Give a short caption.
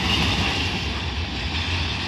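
Long container freight train rolling past at speed.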